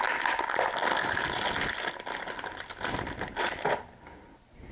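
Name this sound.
plastic bag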